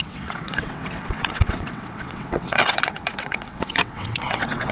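Scattered clicks and metallic clinks of a hand tool and metal parts as a Harley-Davidson Sportster's air cleaner backing plate is bolted on, busiest about two and a half and three and a half seconds in. A low hum swells near the end.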